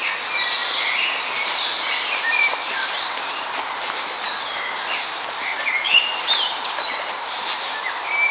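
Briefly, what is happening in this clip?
Several songbirds singing at once, a dense mix of overlapping high chirps, trills and warbling phrases with no break, over a faint steady hiss.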